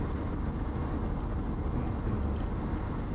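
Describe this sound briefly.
Steady road noise of a car driving at speed, heard from inside the car: low tyre and engine rumble with no changes.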